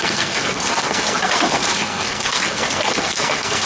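Fillet knife working a fish fillet on a wet wooden cutting board: irregular light knocks and scrapes of the blade on the board, about one or two a second, over a steady hiss, with the knife laid down on the board near the end.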